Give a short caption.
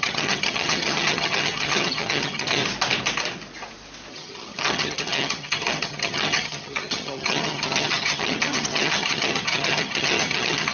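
Rapid, dense tapping and knocking of boxing sparring: gloves landing and feet shuffling on the ring canvas.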